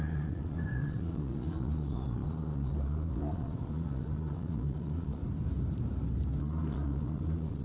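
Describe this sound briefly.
Insects chirping in a steady, high-pitched pulsing rhythm over a low outdoor rumble, broken by a few brief sharp noises.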